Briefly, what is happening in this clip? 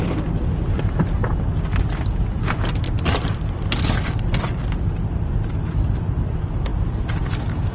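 A steady low rumble, with scattered rustles and short clicks from handling gear in a tool bag and footsteps on loose roof gravel.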